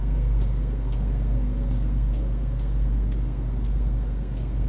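Computer mouse clicking, about seven sharp clicks at uneven intervals, over a steady low hum.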